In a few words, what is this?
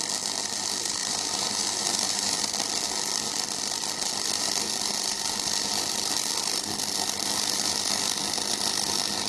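welding arc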